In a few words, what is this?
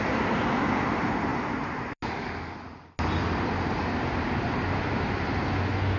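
road traffic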